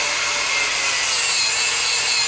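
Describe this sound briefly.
Electric angle grinder running with its abrasive disc on the steel jaws of a pair of blacksmith tongs, grinding the jaw edges flush.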